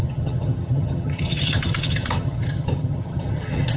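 Knife blade cutting into a strip of maple wood: a quick run of short, crisp clicking scrapes starting about a second in and lasting about a second and a half, over a steady low hum.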